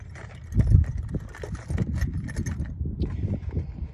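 Steel drill bits and small metal drill boxes clinking and rattling as they are handled in a drawer of a steel machinist's toolbox, with a louder knock about a second in.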